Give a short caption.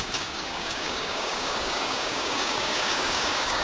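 Steady rush of flowing stream water.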